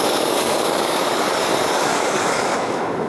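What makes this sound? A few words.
firework fountain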